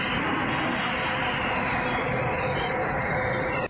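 Sukhoi Su-25 attack jet firing a salvo of rockets from under its wing, heard over the jet's own noise: a loud, steady rushing noise that cuts off abruptly near the end.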